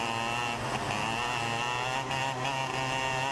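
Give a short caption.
IAME X30 Junior 125 cc single-cylinder two-stroke kart engine heard onboard at racing speed.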